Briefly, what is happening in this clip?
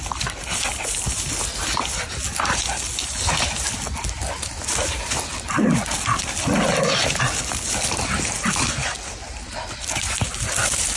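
Dogs play-wrestling on leaf litter and dry bracken.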